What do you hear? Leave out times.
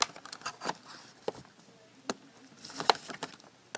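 Light plastic clicks and taps, about a dozen at irregular intervals, as a replacement Dell Inspiron N5010 laptop keyboard is slid and pressed into its place in the case.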